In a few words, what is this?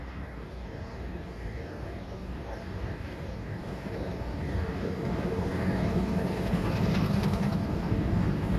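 diesel train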